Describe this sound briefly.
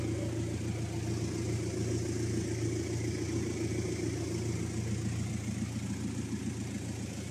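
Jeep Grand Cherokee engine idling steadily.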